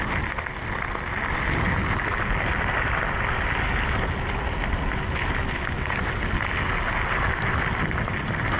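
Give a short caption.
Wind rushing over the action camera's microphone, together with mountain bike tyres rolling fast over a loose gravel road, a dense, steady noise with a grainy, crunching texture.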